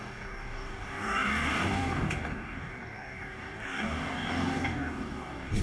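Toyota Hilux pickup's engine revving in two swells as it crawls over uneven ground, with a sudden loud thump just before the end.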